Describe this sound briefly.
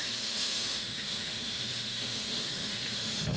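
Kitchen faucet running into a sink.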